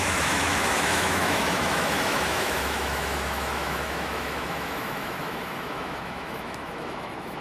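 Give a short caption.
Two coupled ICE-T electric multiple units passing through at speed.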